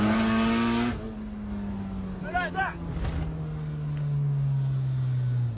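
Honda Civic EK9 Type R's four-cylinder VTEC engine revving hard, heard from inside the cabin. About a second in it eases off, and its pitch sinks slowly as the revs fall.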